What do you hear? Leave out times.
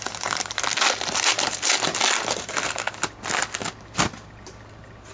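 Wrapper of a hockey card pack being torn open and crinkled by hand.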